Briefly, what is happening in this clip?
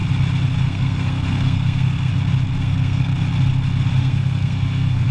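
Kawasaki ER-6n's 649 cc parallel-twin engine running steadily on the move, with wind noise rushing past.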